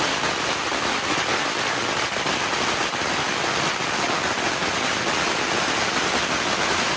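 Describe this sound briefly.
Strings of firecrackers going off on the pavement in a dense, unbroken crackle of rapid bangs.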